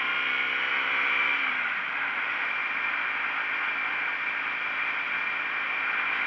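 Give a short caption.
KTM 125 Duke single-cylinder engine running under way.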